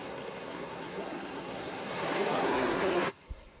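Honda Cadet racing karts' small four-stroke engines running as a pack on track, a steady engine noise that grows louder about halfway through and then cuts off abruptly near the end.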